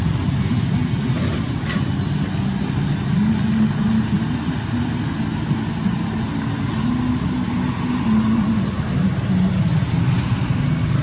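Steady low rumble of motor vehicle noise, running on without a break.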